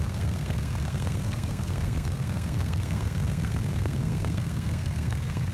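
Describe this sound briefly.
Tour helicopter in flight, heard from a doors-off cabin: a steady, loud, low rumble of rotor and engine.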